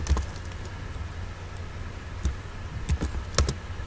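Typing on a computer keyboard: a quick run of keystrokes at the start, a sparser stretch of a few taps for about two seconds, then another quick run of keystrokes near the end.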